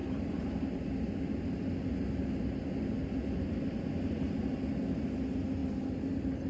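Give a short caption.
Hyundai excavator's diesel engine running at a steady working pitch as the bucket digs into soil, with a few faint knocks.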